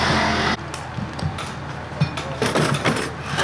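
Rescue crew working on a car-damaged house front: a few sharp knocks and clatter, then a power tool running steadily from near the end.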